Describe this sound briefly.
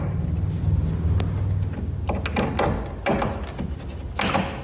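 Handling noises of bed-assembly parts: a few sharp clicks, knocks and scrapes as a black plastic trunnion bushing is pressed into a bed side panel and the panel is shifted against the metal mechanism plate to line up the holes.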